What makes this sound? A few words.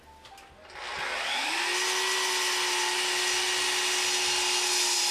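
miter saw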